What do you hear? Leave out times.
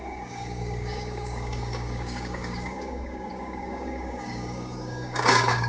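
John Deere 17D mini excavator's diesel engine running, its hum swelling and dipping as the tracks and arm work.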